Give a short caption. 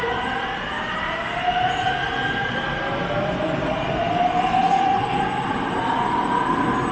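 Subway train's electric traction motors whining as the train accelerates, several tones climbing steadily in pitch over a rumbling background.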